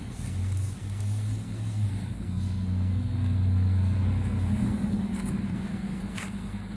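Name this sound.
skid steer engine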